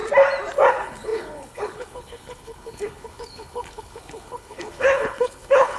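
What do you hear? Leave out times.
Collie puppy barking: a cluster of loud barks.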